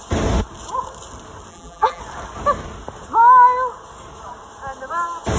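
A woman's voice making brief wordless sounds, one held for about half a second just past the middle, with two short bursts of noise, one near the start and one at the end.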